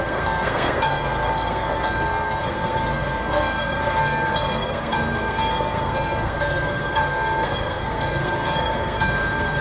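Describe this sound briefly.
Level-crossing warning bell of AŽD 71 signals ringing steadily with evenly repeated strokes, warning that a train is approaching.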